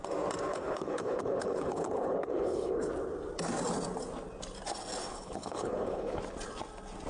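Metal spoon scraping and digging through thick, soft freezer frost, a continuous crunching scrape with scattered small clicks. The scraping turns brighter and sharper about halfway through.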